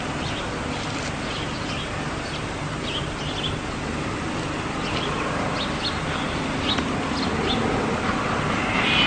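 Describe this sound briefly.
Birds chirping in short, scattered calls over a steady background hiss and low rumble.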